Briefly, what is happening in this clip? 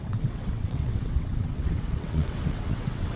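Wind buffeting the microphone in a steady low rumble, over small waves lapping onto a sandy shore.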